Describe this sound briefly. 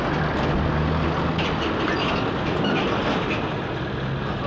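Heavy trucks running close by as they pull through a roadblock, a dense steady engine and road noise, with low voices talking over it during the first two thirds.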